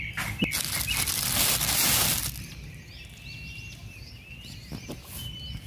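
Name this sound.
plastic bag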